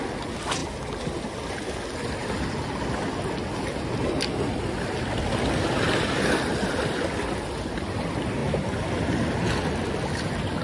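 Sea waves washing and surging against shoreline rocks, a steady rushing of water, with one sharp click about four seconds in.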